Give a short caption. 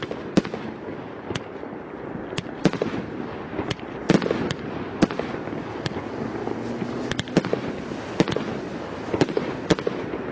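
A 30 mm consumer firework cake (CGFP-555) firing shot after shot: a quick, uneven run of sharp pops and bangs as shells launch and burst.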